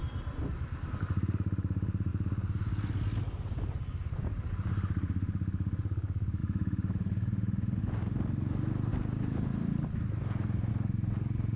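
Motorcycle engine running as the bike is ridden slowly through traffic: a steady low, pulsing engine note, with a few short knocks along the way.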